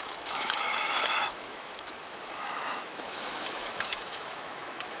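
Rustling and clicking for about the first second and a half, then the steady rush of flowing river water with a few faint clicks.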